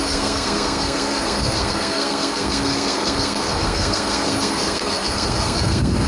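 Insects chirping in a steady, pulsing high buzz, over a faint low steady hum. Wind rumbles on the microphone near the end.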